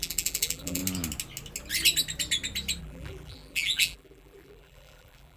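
Small birds chirping rapidly, with a dove giving a single coo about a second in. It grows quieter after about four seconds.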